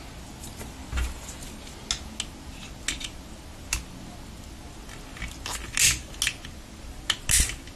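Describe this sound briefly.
Hard plastic parts of an HP Color LaserJet CP3525 fuser unit clicking and snapping as they are handled and pried apart. The clicks are scattered and irregular.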